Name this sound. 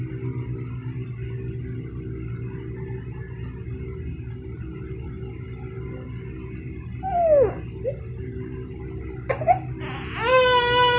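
baby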